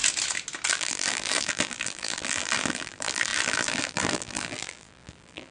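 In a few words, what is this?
card pack wrapper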